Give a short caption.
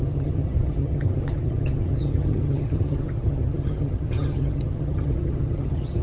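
Steady low rumble inside the passenger car of a CRH high-speed electric train running along the track, with a few faint ticks over it.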